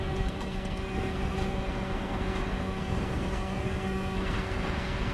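Tuned Yamaha Jog scooter's two-stroke engine held at steady high revs at full throttle near its top speed.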